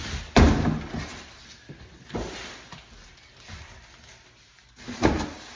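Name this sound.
packing tape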